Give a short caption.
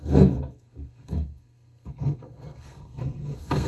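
Hard plastic snap-on shell being pressed and clipped onto a MacBook Pro 16-inch, with the laptop handled and turned over.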